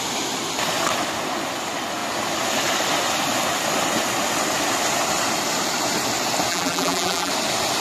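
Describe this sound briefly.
Steady rushing of a shallow rocky stream, with a few faint knocks.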